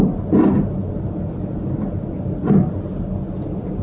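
A few light knocks of a table knife and a small ceramic bowl against each other and the wooden table as jam is scooped out: two close together just after the start, and a louder one about two-thirds of the way through.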